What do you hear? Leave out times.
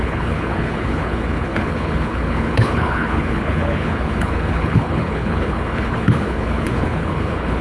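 A few faint, sparse clicks of a steel pick working the pins of a brass pin-tumbler challenge lock held under tension in a deep false set.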